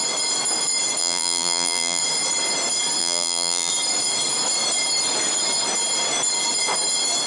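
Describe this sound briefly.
A steady, high-pitched whine made of several held tones that never change, over a low indistinct background hubbub.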